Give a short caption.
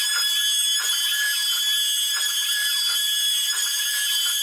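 CNC router spindle whining at a steady high pitch as its spiral bit cuts a round pocket into an old oak beam.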